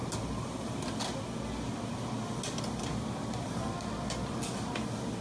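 Busy restaurant ambience: a steady low rumble of ventilation and background chatter, with scattered light clicks and clinks of tableware. The sound cuts out abruptly near the end.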